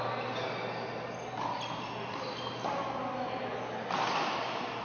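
Echoing background of an indoor handball court: indistinct voices over a steady low hum, with a few short, louder sounds about one and a half, three and four seconds in, the last the loudest.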